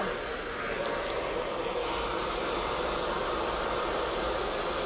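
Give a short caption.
Hand-held hair dryer with a diffuser attachment running steadily, a constant airflow rush with a faint steady hum.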